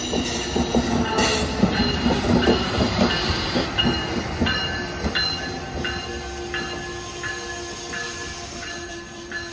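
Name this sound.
passing train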